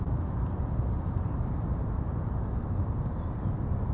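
Steady low outdoor rumble at a pond, with a few faint bird chirps over it.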